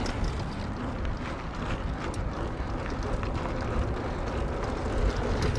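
Steady wind noise on the microphone of a camera riding on a moving bicycle, with scattered light clicks and rattles from the bike.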